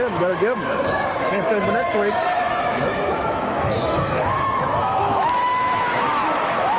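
Basketball dribbled on a hardwood gym floor, with the shouts and chatter of a gym crowd throughout; the crowd's yelling grows louder in the second half.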